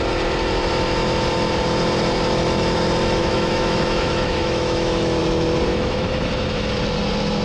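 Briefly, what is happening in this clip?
Aprilia Tuono V4 Factory's V4 engine running hard at racing speed, with wind rushing over the front-mounted camera.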